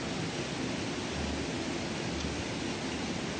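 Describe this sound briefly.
Steady rushing and splashing of water pouring from an inlet pipe into a fish pond.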